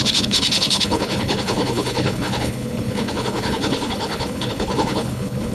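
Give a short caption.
Ballpoint pen scratching across drawing paper in rapid hatching strokes.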